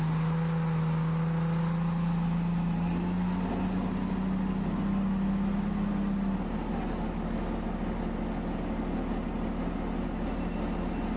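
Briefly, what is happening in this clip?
Heavy diesel engines of mining machinery running: a PC2000 mining excavator loading mud into a haul truck.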